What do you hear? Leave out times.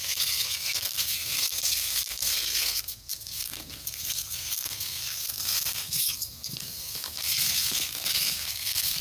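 Hands working through potted chrysanthemum foliage, pulling weeds and stripping leaves: irregular rustling, tearing and snapping of leaves and stems, in quick crackles.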